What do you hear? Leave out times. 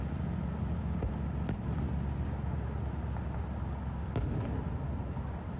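Aerial firework shells bursting in a display.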